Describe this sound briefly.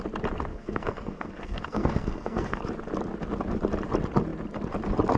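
Electric mountain bike clattering over a rough, rocky trail: a constant run of uneven knocks and rattles as the tyres hit stones and the bike jolts.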